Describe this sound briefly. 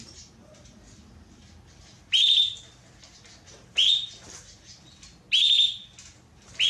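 Female domestic canary (Belgian canary) calling repeatedly: about eight loud, short, high calls at uneven intervals.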